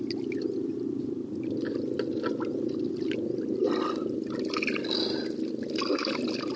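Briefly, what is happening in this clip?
Water splashing and sloshing as fish thrash in a fish-corral net drawn up at the surface, in several short splashes over a steady low hum.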